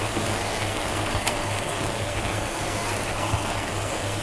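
Tomato sauce bubbling and spitting softly in a frying pan, a steady fine crackle, with a faint click or two as fish steaks are set down in it. A low steady hum runs underneath.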